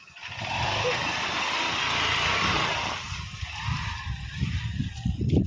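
Honda motorcycle engine being revved hard as the bike is ridden and pushed up a muddy slope. A loud rushing noise fills the first half, then the engine runs on in uneven low pulses.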